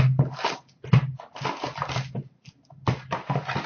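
Foil-wrapped hockey card packs and their cardboard box being handled: packs are slid out of the box, a run of short rustles and light taps with brief gaps.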